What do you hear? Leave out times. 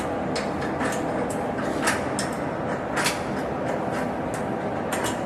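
Irregular sharp metal clicks and clinks of hand tools working the mounting bolts of a blower fan motor against its steel housing flange, over a steady low machinery rumble.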